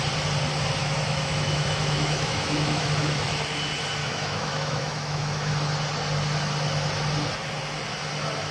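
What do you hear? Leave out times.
Rubber extrusion and microwave vulcanization production line running.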